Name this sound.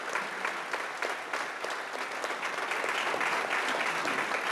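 applause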